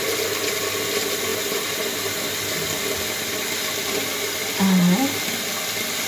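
Kitchen tap running steadily, filling a cooking pot with water.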